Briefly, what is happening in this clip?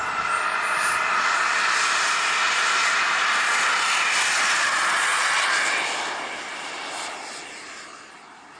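Turbine engine of a Skymaster F-18C radio-controlled model jet at full power on its takeoff run.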